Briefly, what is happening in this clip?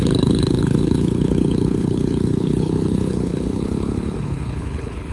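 Several small motorcycles running and pulling away along a gravel track, their engine sound slowly fading as they move off, while an engine keeps running close by.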